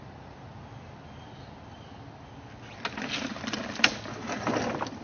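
A steady low background, then from about halfway in, irregular metallic clicking and rattling as a Murray push lawn mower's handle and controls are gripped and worked.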